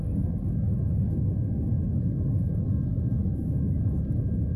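Cabin noise inside an Airbus A320 climbing out after takeoff: a steady low rumble of engines and rushing air, with a faint steady whine on top.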